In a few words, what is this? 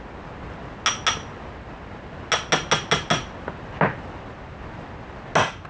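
metal tapping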